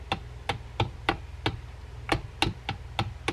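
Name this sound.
hammer tapping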